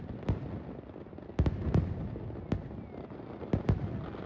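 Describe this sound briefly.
Kerala vedikkettu fireworks barrage.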